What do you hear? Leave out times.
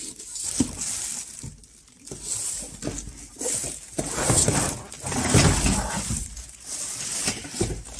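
Clear plastic wrapping crinkling and rustling in irregular bursts, with the cardboard box scraping and bumping, as a wrapped vacuum cleaner is handled and lifted out of its box.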